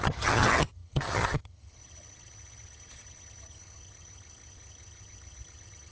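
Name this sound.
tape noise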